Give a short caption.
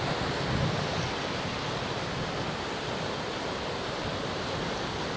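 Steady rush of small Baltic Sea waves breaking and washing up a sandy beach, with wind on the microphone.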